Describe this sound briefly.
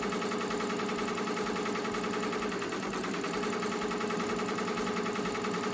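Ricoma 2002-8S two-head commercial embroidery machine stitching out a design at speed: a steady, rapid mechanical chatter of the needles over a constant hum.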